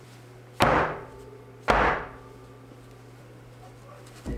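Metal loaf pan holding a freshly baked milk bread loaf banged down twice on the table, about a second apart, each a sharp knock with a short ring; the shock drives out the steam so the loaf doesn't sink. A softer thump near the end as the loaf is tipped out of the pan.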